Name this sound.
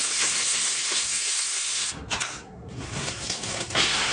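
steam cleaner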